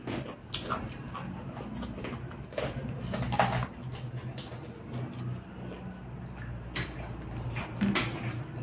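Eating sounds close to the microphone: wet chewing and slurping of chow mein noodles, with irregular clicks and scrapes from a fork working the noodles on a foil-lined plate.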